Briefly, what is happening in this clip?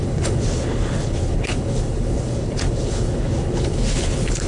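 Trading cards rustling and clicking against each other as a stack is handled and flipped through, in scattered short bursts over a steady low hum.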